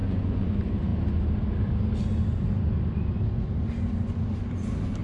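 Passenger train running, a steady low rumble heard from inside the carriage.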